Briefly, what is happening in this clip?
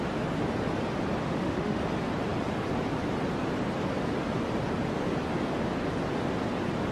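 Steady, unchanging white noise for sleep, weighted toward the low end so it sounds like a deep, even hush, with no breaks or changes in level.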